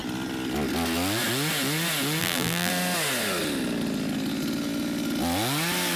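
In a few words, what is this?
chainsaw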